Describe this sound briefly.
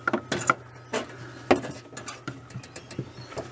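Irregular clicks, taps and short scrapes of hands working on the defrost heater's wiring and plastic parts inside a fridge-freezer compartment, over a faint steady low hum.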